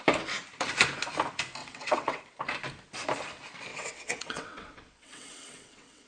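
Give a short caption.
Hands working a pleated insect-screen blind out of its plastic roof-hatch cassette: irregular plastic clicks, taps and scrapes with the rustle of the folded mesh, a few knocks standing out louder.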